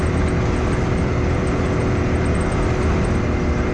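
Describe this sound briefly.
Side-by-side UTV engine and drivetrain running at a steady cruise, with a steady whine over a low rumble.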